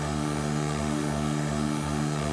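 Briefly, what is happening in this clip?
Steady electrical mains hum made of many steady tones, with one of them pulsing evenly; no other sound stands out.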